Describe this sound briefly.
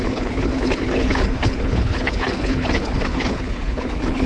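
Mountain bike descending a dirt trail: wind rushing over the bike-mounted camera's microphone, with tyre and frame rattle and a steady buzz from the rear freehub coasting.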